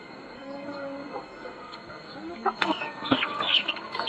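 Chickens clucking and calling, with small birds chirping; the calls get busier and louder in the last second and a half.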